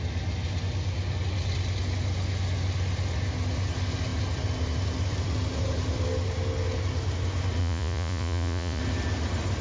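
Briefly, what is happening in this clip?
Diesel-electric freight locomotives approaching and passing, a heavy steady low engine drone that grows louder as the lead units draw near.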